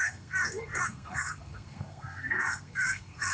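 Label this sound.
bird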